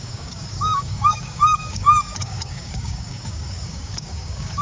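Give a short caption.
Short, pitched animal calls.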